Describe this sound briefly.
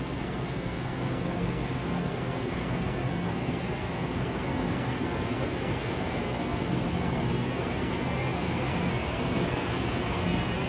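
Taiwan Railways EMU800-series commuter train running alongside an underground platform, its motors giving a steady low hum.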